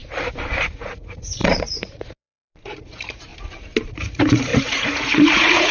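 Plastic clicks and knocks as the parts of a plastic poultry drinker are handled, with one sharp click about one and a half seconds in. From about four seconds in, water pours from a plastic jerrycan into the drinker's white reservoir, a steady splashing pour that stops suddenly near the end.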